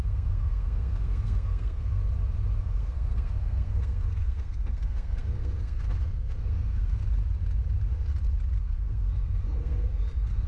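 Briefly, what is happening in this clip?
Steady low rumble of a car's engine and tyres on a snowy road, heard from inside the cabin while driving.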